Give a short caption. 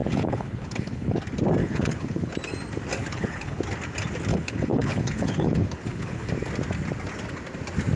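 Cottonseed oil mill machinery running, with frequent short clicks and clanks over an uneven rumble, mixed with people talking.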